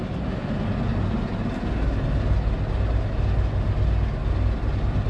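Small fishing boat's engine running steadily at low revs, a low rumble that gets louder about two seconds in.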